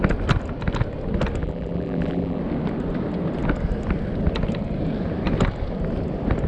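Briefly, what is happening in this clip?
Wind and rolling noise of a bicycle riding a rough dirt road, with scattered clicks and knocks.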